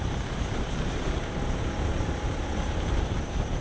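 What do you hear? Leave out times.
Cagiva Navigator motorcycle's V-twin engine running steadily at road speed, mixed with wind rushing over the microphone.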